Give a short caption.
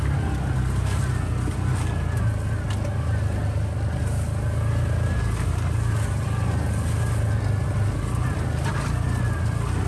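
Side-by-side UTV engine and drivetrain running steadily under way, a loud constant low drone with wind noise.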